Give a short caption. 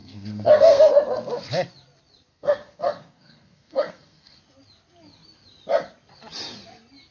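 An animal barking in short, sharp bursts mixed with people's voices.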